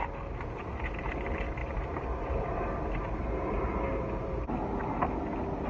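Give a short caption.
Close-up open-mouthed chewing and smacking on a cheeseburger.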